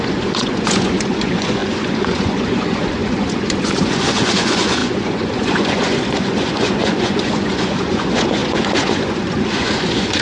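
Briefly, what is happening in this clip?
Shallow creek water running steadily, with scattered splashes and sharp clicks of gravel and rocks being scrubbed by hand in a bucket of water under a classifier screen to wash off clinging mud and sand.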